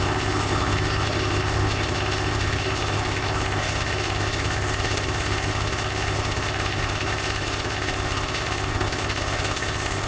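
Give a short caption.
Film projector running: a steady mechanical whir over a low hum, unchanging throughout.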